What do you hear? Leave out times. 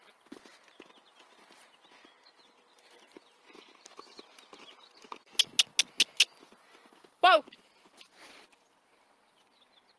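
A horse moving about a dirt pen.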